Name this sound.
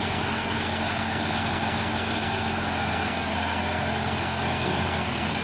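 tractor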